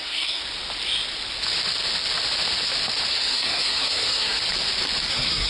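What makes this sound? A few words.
rain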